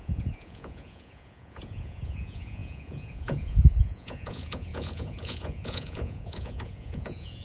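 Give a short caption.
Small ratchet wrench clicking in short irregular runs as it turns an A/C condenser line fitting, with a couple of dull knocks from the tool against the fitting and bracket.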